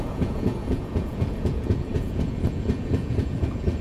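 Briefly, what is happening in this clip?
A Shatabdi Express passenger train running at speed, its wheels clattering over the rail joints in a quick, uneven run of thumps.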